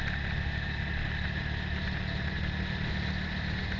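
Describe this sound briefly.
Motorcycle engine running steadily at an even road speed, heard from on board the moving bike together with wind and road noise.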